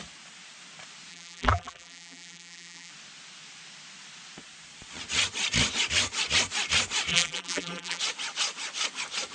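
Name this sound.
hand saw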